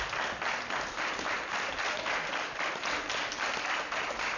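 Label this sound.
crowd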